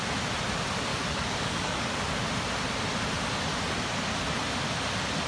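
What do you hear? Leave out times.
The Potomac River's Great Falls: whitewater rapids pouring and churning over rocks, a steady, unbroken rush of water.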